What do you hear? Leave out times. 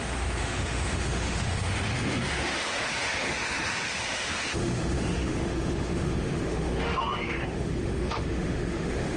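Floodwater rushing and churning across a street, a loud, steady rush of water.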